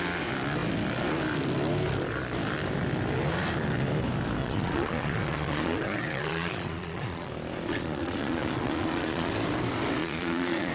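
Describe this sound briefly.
Several motocross bikes racing on a dirt track, their engines revving up and down and overlapping, each pitch rising and falling as the throttle opens and closes through corners and climbs.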